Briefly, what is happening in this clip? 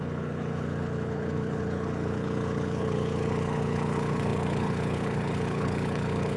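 A steady engine-like drone of a motor running.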